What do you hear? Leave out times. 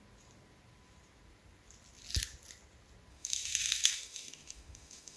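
Crisp baked puff pastry topped with peach slices being torn apart by hand: a short flaky crackle.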